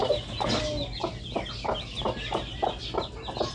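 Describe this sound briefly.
Dong Tao chickens clucking in a quick, steady run.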